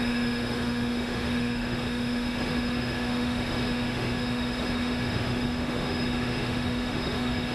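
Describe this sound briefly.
Model airplane's motor and propeller droning at a steady pitch, heard from on board.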